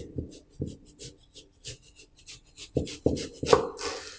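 Serrated knife sawing down through watermelon rind in a series of short strokes, knocking on the wooden chopping board, with a longer scraping stroke about three and a half seconds in.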